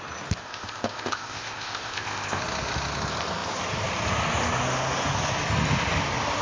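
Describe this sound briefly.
Road traffic passing.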